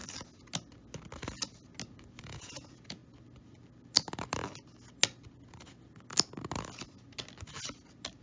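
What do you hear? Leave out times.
Cardboard trading cards slid and shuffled through the fingers one after another: soft scrapes and scattered sharp ticks.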